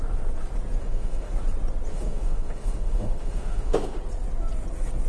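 Steady low drone of the car ferry Sunflower Kirishima's engines carried through the hull while under way. About three and a half seconds in comes a single sharp click from a hand-sanitizer pump dispenser.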